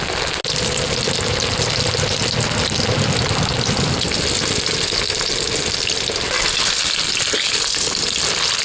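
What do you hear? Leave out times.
A whole pomfret coated in semolina and rice flour deep-frying in hot oil in a kadai.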